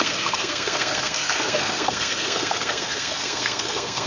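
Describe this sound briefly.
Spring water pouring from a metal spout onto an iron drain grate, a steady splashing that slowly fades as it grows more distant.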